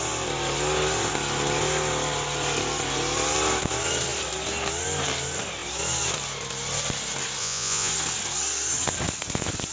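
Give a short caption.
Backpack brush cutter engine running as its nylon line head cuts grass, the engine pitch rising and falling as the throttle is worked, over a steady high hiss.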